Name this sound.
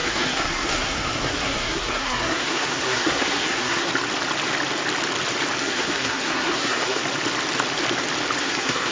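creek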